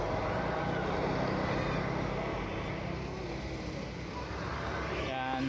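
Intercity bus driving past, its diesel engine giving a steady drone over road noise that eases off about two and a half seconds in. A man's voice starts near the end.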